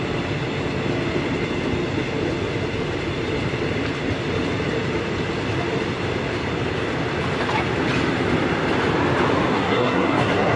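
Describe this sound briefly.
Eastern & Oriental Express passenger coaches rolling slowly past, a steady running noise of steel wheels on rail with a light clatter over the rail joints.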